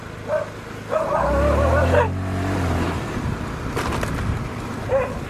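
Motorcycle engine running at low speed, its note swelling and then falling away about one and a half seconds in, while dogs bark close by, with one longer wavering bark or howl around one and a half seconds in and short barks near the start and end.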